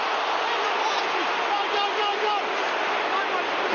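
Large stadium crowd shouting steadily, many voices at once, with a voice calling "go" about halfway through.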